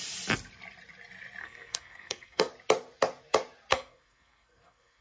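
Bathroom sink tap running, then shut off with a knock less than half a second in. About one and a half seconds in comes a quick run of about seven sharp taps over two seconds.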